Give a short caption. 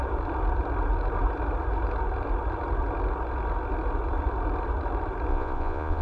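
Steady rush of wind and road noise from travelling along an asphalt road, with scattered light clicks and rattles.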